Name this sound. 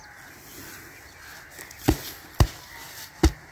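knock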